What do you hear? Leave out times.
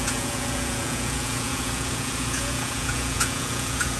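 Steady low hum of a running engine, with scattered light clicks and knocks.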